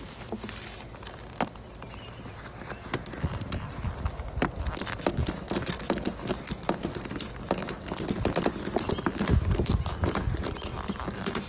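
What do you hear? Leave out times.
Honeybees buzzing around the hive, a faint steady hum with a few scattered clicks.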